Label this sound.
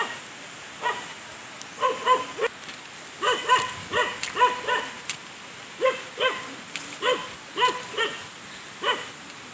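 dog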